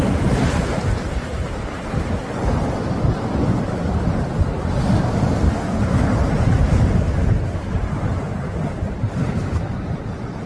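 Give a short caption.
Sea waves washing in over a rocky shore.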